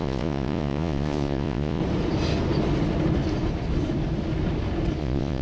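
Vehicle driving a rough dirt track on let-down tyres: a steady rumble of tyres on the track with rattling from the vehicle.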